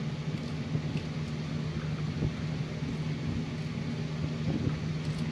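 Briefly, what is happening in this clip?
A steady low hum with a few faint clicks and taps of a kitchen knife cutting pointed gourd (parwal) by hand over a steel bowl.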